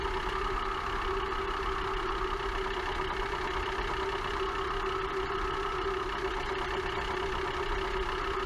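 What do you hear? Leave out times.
Front axle and drivetrain of a VW T4 van heard from underneath while driving: a steady running drone with a constant metallic grinding tone through it. The owner has not found the cause: the right drive shaft has been renewed and the wheel bearings are ruled out.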